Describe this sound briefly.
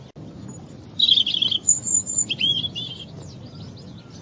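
European robin singing.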